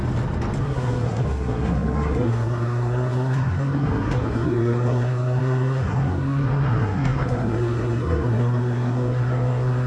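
Ford Fiesta Rally3's 1.5-litre turbocharged three-cylinder engine at full throttle, its pitch climbing and then dropping back several times as it shifts up through the gears. There are three short sharp cracks along the way.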